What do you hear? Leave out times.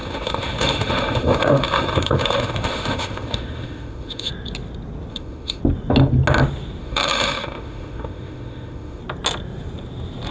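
Small screws and a screwdriver clicking and scraping against the sheet-metal case of a rear-seat video entertainment unit as it is taken apart by hand. There are scattered light clinks.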